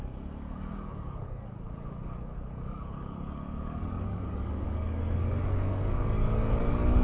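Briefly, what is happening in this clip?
Motorcycle riding in city traffic.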